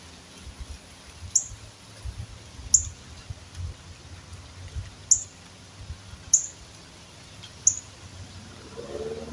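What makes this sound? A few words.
cardinal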